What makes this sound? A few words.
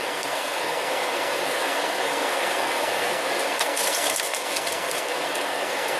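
frying pan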